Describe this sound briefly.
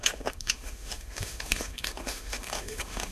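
Close-miked eating sounds of a person eating chicken biryani by hand: wet chewing, lip smacks and finger sucking, heard as many short irregular clicks.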